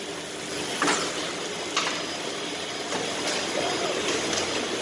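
Ice cream packaging-line machinery and conveyor running steadily, with a sharp click or clack about every second.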